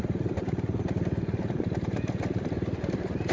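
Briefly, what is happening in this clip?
Motorcycle engine running steadily while riding, with wind rushing over the microphone.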